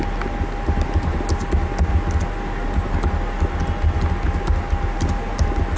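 Typing on a computer keyboard: an irregular run of keystrokes starting about a second in, over a faint steady hum.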